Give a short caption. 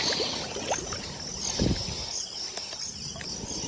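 Water splashing and trickling in short irregular bursts.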